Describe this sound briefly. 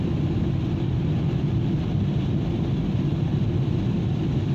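Airliner cabin noise during landing: engine and airflow noise heard from a window seat inside the cabin, loud, steady and low-pitched, with no distinct thumps or changes.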